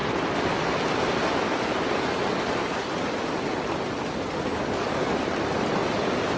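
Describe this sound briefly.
Summer hailstorm with heavy rain: hailstones and rain falling hard as a dense, steady hiss and patter.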